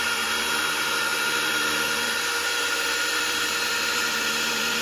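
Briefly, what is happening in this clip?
Electric car polisher with a foam pad running steadily as it buffs polish into car paint, a constant motor whine that swells slightly now and then as the pad is worked over the panel.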